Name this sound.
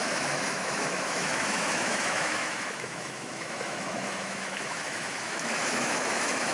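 sea waves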